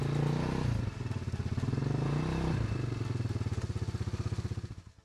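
Quad bike engine running at low speed, dropping to a lumpy idle about half a second in with individual firing pulses audible, then briefly revving up again before fading out near the end.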